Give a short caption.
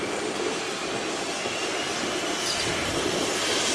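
Hawker 800-series business jet's twin rear-mounted Honeywell TFE731 turbofans spooling up for takeoff with a rising whine.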